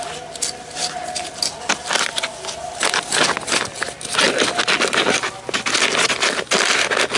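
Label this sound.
plastic sack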